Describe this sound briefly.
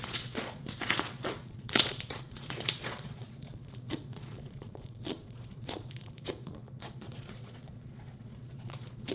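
Hands squishing, poking and stretching a glittery slime made with instant snow: a run of sticky crackles, pops and squelches.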